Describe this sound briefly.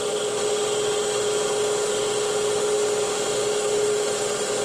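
9x20 benchtop metal lathe, converted to CNC, running steadily as a cutoff tool takes facing cuts on a metal spacer, with a steady hum from the machine.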